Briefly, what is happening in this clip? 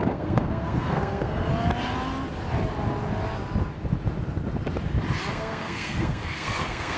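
A car engine being driven hard, its revs rising and falling several times as the car accelerates and slides through turns, over a constant low rumble.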